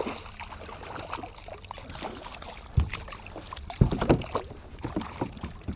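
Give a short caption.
Hooked speckled trout splashing at the surface beside a kayak, with irregular knocks and a few heavier thumps against the hull as it is reached for and lifted aboard.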